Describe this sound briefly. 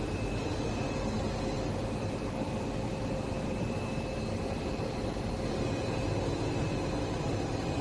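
Plastic zipper extrusion line running: a steady machine hum and rush with a faint high whine.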